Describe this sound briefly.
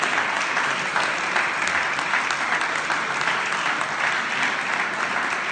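Audience applauding: many hands clapping in a dense, even patter that holds steady.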